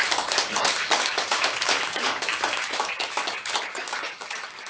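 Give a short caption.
Audience applauding, many hands clapping.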